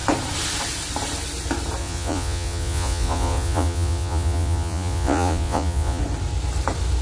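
Lemon juice sizzling in hot oil in an aluminium kadai, with a steady hiss, while a metal spoon stirs it and clinks against the pan about a dozen times.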